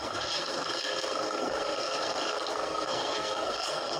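Steady wind and sea noise around a small open boat, with a few faint clicks and knocks about a second in and near the end.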